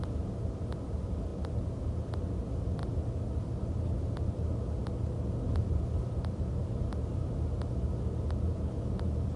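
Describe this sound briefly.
Daewoo BH120F coach's engine and road noise heard from inside the driver's cab while cruising: a steady low rumble.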